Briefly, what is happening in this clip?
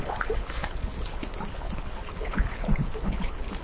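River water lapping at the bank under a steady low wind rumble, with faint rapid high ticking throughout.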